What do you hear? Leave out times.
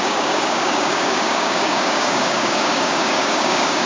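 River water rushing over a rocky waterfall, a loud, steady wash of noise that does not change.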